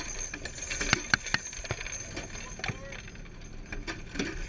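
Spent .50-calibre brass cartridge cases and belt links clinking and rattling against each other and the metal turret roof, an irregular scatter of small, sharp metallic clinks.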